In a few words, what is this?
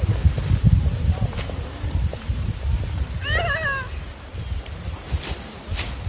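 wind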